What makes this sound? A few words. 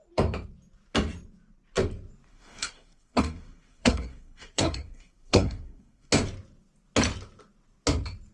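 hammering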